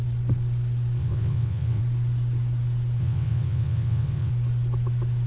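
A steady low hum, with a few faint clicks and rustles near the end as a cloth face mask is taken off.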